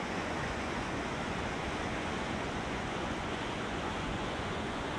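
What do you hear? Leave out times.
Fast-flowing river rushing over rapids and a small weir: a steady, even rush of water.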